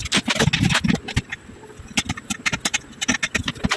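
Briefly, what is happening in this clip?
Hands working on a metal bed frame.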